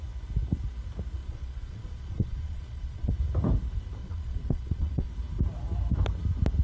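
Irregular sharp knocks and taps on the wooden boards of a sheep pen, over a low steady rumble of phone-handling noise. A Garut sheep starts to bleat near the end.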